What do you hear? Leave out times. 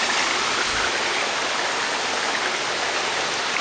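Small bush stream running over rocks: a steady rush of water.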